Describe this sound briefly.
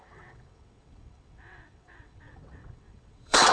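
Ducks quacking in a short run of calls.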